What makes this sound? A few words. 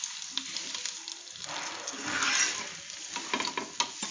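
frying fish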